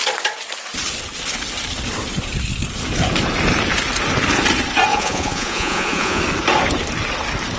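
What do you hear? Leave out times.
Mountain bike ridden fast down a dirt trail: a steady rumble of tyres, chain and frame rattle.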